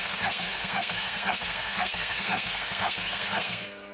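The starter cranks an Audi 3.0 TDI V6 diesel (CGQB) steadily for a compression test, a loud hissing whir with a faint regular pulse, and stops just before the end. The fourth cylinder reads 25 kg/cm², against 26 on the other cylinders.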